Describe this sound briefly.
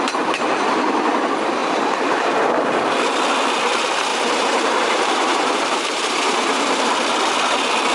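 Bamboo train (norry) running along the rails: a steady, noisy clatter of its small engine and its wheels rattling over the uneven track.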